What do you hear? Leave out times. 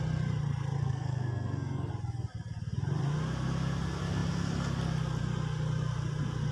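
Small motorcycle engine running steadily at riding speed.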